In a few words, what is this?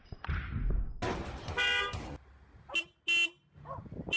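car horn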